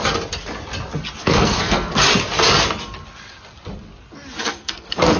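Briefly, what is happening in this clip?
Pickup truck door being opened.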